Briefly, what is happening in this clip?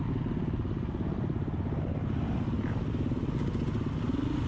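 KTM EXC-F 350 single-cylinder four-stroke enduro engine running continuously, its pitch rising and falling with the throttle.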